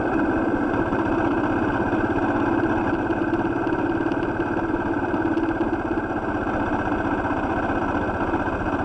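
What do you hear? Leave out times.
Motorcycle engine running steadily at low speed.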